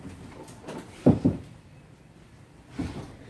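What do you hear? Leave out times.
FeelFree Lure 11.5 plastic fishing kayak being flipped over on a garage floor.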